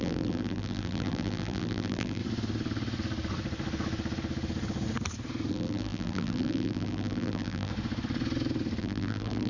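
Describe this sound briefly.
Yamaha Raptor sport quad's single-cylinder four-stroke engine running steadily on a rough dirt trail, its revs rising and falling slightly.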